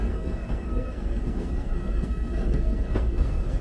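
Steady low mechanical rumble and hum of an airport jet bridge, with faint steady high tones above it and a single knock a little after three seconds in.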